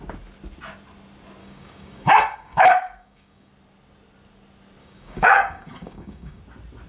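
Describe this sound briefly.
Young corgi giving short, sharp play barks to get someone to play.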